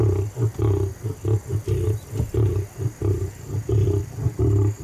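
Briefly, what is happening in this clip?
A male lion snarling as he lunges at a lioness.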